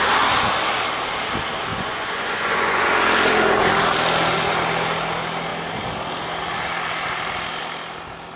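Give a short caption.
Motor vehicles passing: two swells of road and engine noise.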